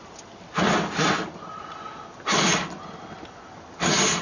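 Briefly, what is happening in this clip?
A man blowing hard on a flaming pellet smoker tube to put out the flames.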